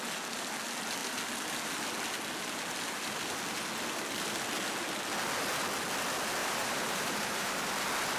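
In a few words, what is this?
firecrackers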